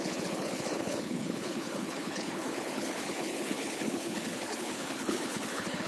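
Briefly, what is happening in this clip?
Vehicle engine running steadily while travelling along a rough gravel road.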